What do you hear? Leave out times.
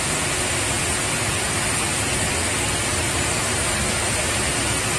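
Steady hiss of background noise with a faint low hum: room tone.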